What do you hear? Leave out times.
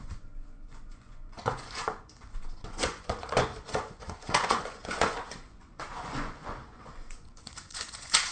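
Foil-wrapped hockey card packs and their cardboard box being handled and opened by hand: wrappers crinkling and tearing, with irregular rustles and light taps.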